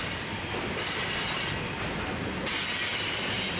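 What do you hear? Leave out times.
Double-stack intermodal freight train rolling steadily past, with the rumble and clatter of the well cars and a high, wavering squeal from the wheels on the curve.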